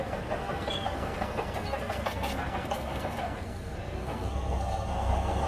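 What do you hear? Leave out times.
Shantui crawler bulldozer's diesel engine running under load, with its steel tracks clanking as it pushes a heap of sand with the blade.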